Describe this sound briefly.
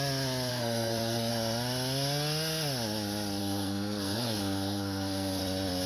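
Two-stroke gas chainsaw running at high throttle as it cuts through a log lying in the water, its engine note sagging and recovering as the chain bites.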